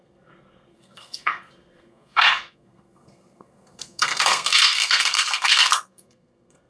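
A deck of cards being shuffled by hand: two brief swishes, then, about four seconds in, a riffle shuffle, a rapid run of card clicks lasting under two seconds.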